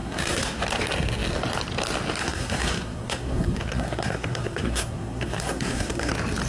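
Paper cake liner being torn and peeled away from the side of a baked cake by hand: faint, irregular crinkling and crackling with small tearing sounds throughout.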